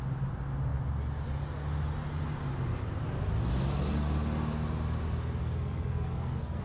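Motor vehicle engine running with a steady low hum. A little over two and a half seconds in, the note rises and a hiss swells for a second or two before it settles.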